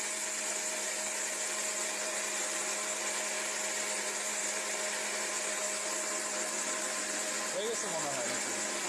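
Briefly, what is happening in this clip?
ORPAT mixer grinder's motor running steadily with a high whine as its steel jar grinds a dry ingredient to a fine powder.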